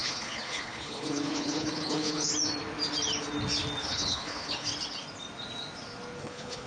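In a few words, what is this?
finch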